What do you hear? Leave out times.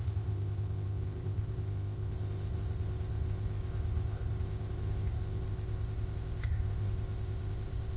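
Steady electrical hum with hiss, the low buzz of a webcam's microphone.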